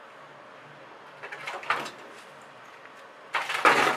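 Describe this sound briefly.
Loose bricks and stone rubble being picked up, set down and stacked by gloved hands.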